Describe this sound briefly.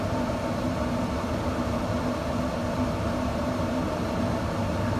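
Camp Chef SmokePro pellet smoker's combustion fan running with a steady, unchanging hum.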